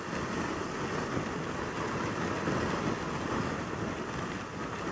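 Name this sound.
motorcycle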